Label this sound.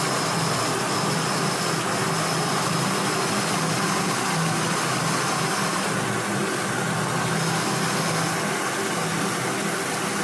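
faucet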